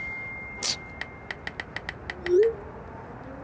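A phone's text-message ding fades out, followed by a quick run of about nine light phone keyboard taps, with a brief low rising blip near the end of the taps.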